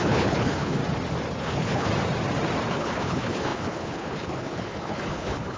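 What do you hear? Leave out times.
Ocean surf: waves breaking and washing over a seawall promenade.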